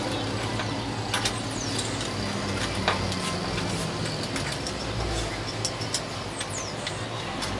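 A few faint, sharp clicks of a hand tool on the fork clamp bolts as they are worked loose, over a low steady hum, with a few faint high chirps.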